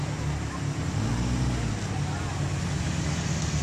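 Ferrari sports car engines running at low speed as the cars roll by, a steady low rumble.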